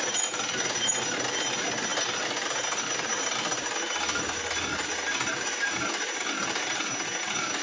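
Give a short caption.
Homemade hand-cranked pulley scissor lift being wound up under a refrigerator's weight.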